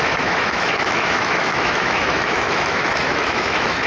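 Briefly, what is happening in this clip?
Audience applause in a hall.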